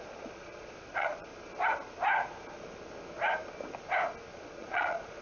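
Shetland sheepdog barking: about eight short, sharp barks, several coming in quick pairs.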